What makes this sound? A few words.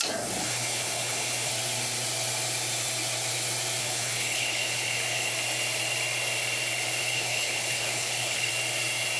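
lathe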